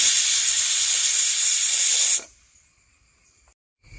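Pressure cooker whistling: steam hissing loudly out from under the weight valve as the cooker reaches full pressure. The hiss stays steady, then cuts off abruptly about two and a half seconds in.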